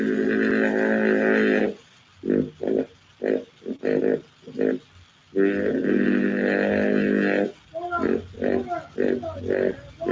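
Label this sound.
voice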